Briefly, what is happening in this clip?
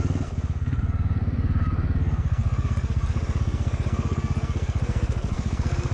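Trials motorcycle engine running at low revs close to the helmet microphone, with small rises and falls of throttle as the bike picks its way over rocks and roots.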